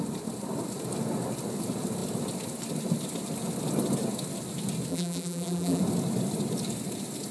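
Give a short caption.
Heavy rain pouring in a thunderstorm.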